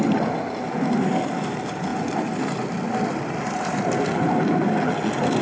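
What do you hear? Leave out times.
RC rock crawler's electric motor and gear drivetrain whining steadily while it crawls, its tires grinding and scraping over rock.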